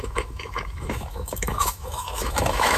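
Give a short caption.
Close-up chewing of Burger King fries.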